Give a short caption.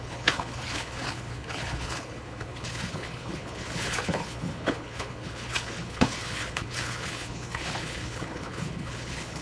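Hands moving oiled chunks of butternut squash, carrot and onion around on metal sheet pans.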